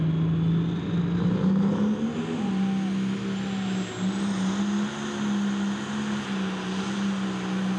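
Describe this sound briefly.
A John Deere Pro Stock pulling tractor's turbocharged diesel engine at full throttle, dragging the weight sled.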